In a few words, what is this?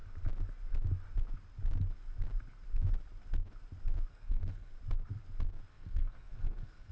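footsteps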